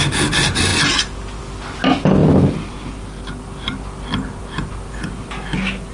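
Lansky medium (green) hone stone stroked quickly back and forth along a clamped fillet knife edge, a rough scraping that stops after about a second, while a burr is being raised on the edge. Two sharp clacks follow about two seconds in as the hone is laid down, then a few faint light ticks.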